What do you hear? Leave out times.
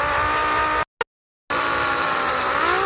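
Electric hand drill fitted with a cage paddle mixing rod, its motor whining as it spins and stirs thick white waterproofing coating in a plastic bucket. The pitch rises and falls with the trigger speed, in several runs broken by sudden cuts.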